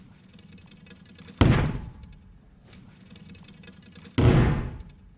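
Two heavy thuds about three seconds apart: a gymnast landing a triple-twisting double layout high-bar dismount on thick landing mats. Each thud dies away over about half a second.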